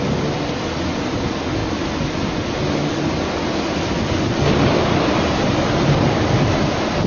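Steady, even rushing noise of water, growing slightly louder about four and a half seconds in.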